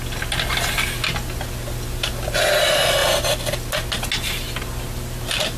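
Fiskars sliding paper trimmer cutting a strip off a sheet of paper: the blade carriage runs along the rail in one stroke about two and a half seconds in. Sharp clicks and taps come from the trimmer and the paper being positioned before and after the cut.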